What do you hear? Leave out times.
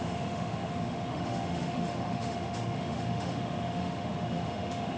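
Juki industrial sewing machine running steadily, stitching a zipper onto a garment, with a continuous motor hum and a few faint clicks.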